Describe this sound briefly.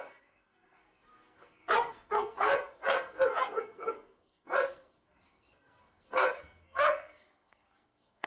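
Pugs barking.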